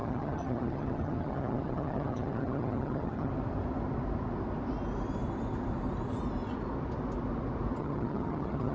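Steady airliner cabin noise in flight: the low, even rush of the engines and airflow, with no change in level.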